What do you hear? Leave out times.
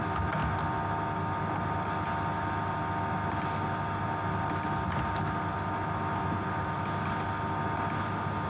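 Computer mouse and keyboard clicks, irregular, now single, now in quick runs of two to four, over a steady background hum.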